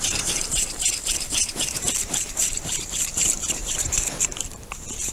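Small winter ice-fishing rod being handled as its line is wound up and secured: a run of rapid, irregular light clicks and rustling.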